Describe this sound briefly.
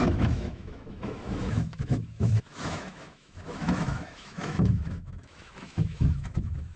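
Irregular rustling, scuffing and dull thumps of a person moving about in snow and handling camp gear, with heavy low rumbling on the microphone.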